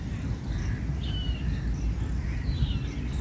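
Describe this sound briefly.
Woodland ambience: many birds calling and chirping in short notes over a steady low rumble.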